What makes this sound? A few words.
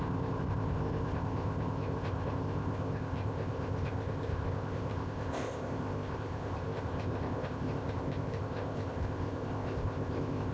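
background hum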